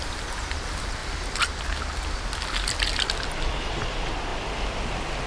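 Hands moving pieces in a wooden bowl of ice water, with a few sharp clicks and small splashes from the ice and water. A steady hiss of running water sits underneath.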